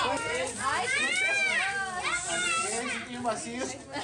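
Many adult and children's voices talk and call out over one another, with no clear words. About a second in, one long, high-pitched call rises and falls.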